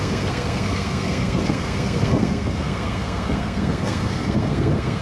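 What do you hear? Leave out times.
Passenger boat's engine running with a steady low drone, wind blowing across the microphone.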